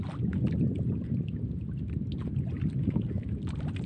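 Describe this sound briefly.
Steady wind buffeting the microphone on a small outrigger boat at sea, with faint clicks and splashes of water against the hull and bamboo outriggers.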